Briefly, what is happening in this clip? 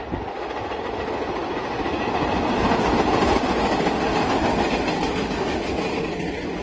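New York City subway train running past on the tracks, a steady rumble of wheels on rail.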